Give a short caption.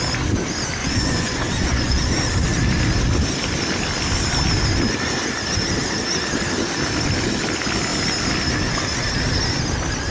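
Amphibious RC stunt car driving on water.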